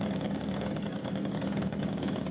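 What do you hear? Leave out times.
Small internal-combustion engines of a hybrid-propulsion drone running steadily on a bench-test stand.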